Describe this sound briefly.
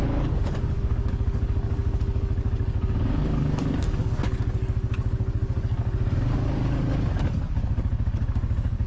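CFMOTO off-road vehicle's engine running under way.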